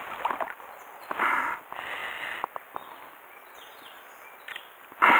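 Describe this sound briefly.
Spring cicadas (haruzemi) calling from the trees in pulsing bursts.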